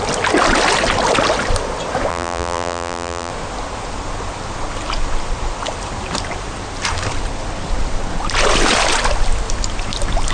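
River water splashing and sloshing in several short bursts as a hooked barbel is played and netted in the shallows, over a steady low rumble.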